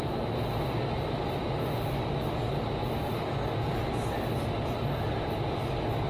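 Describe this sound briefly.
Indoor skydiving vertical wind tunnel running at flying speed: a steady, loud rush of air from its fans, strongest low down, with a thin high steady whine.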